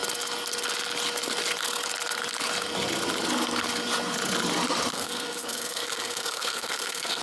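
A cloth rubbing and wiping over the leather of a Wilson A2K baseball glove, a scratchy rustle with many small crackles. A faint steady hum sits underneath.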